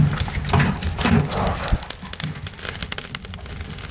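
Wood fire crackling in the open firebox of a Kni-co Alaskan woodstove on a bed of hot coals. A few knocks sound as something is moved in the firebox, the loudest about a second in, then fine crackling goes on.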